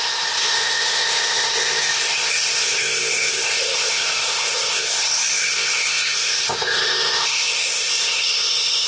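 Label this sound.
angle grinder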